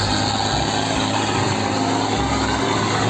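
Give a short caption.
Six-wheeled road tanker truck driving along a road, its engine running steadily with road noise.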